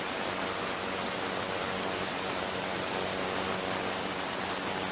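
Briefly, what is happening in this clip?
Gyroplane engine and propeller running in low flight under heavy wind rush on a camera mounted on the airframe.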